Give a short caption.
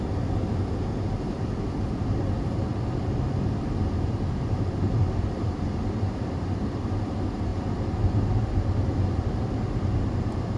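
Steady road noise of a moving car, a low rumble.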